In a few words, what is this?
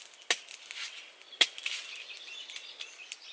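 knife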